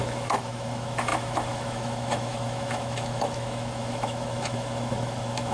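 Scattered light clicks and ticks as a hex screwdriver seats in and turns the mounting screws of a stepper motor on a wooden 3D-printer frame, over a steady low hum.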